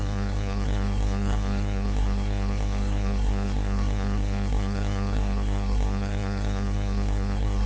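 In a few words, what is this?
mains hum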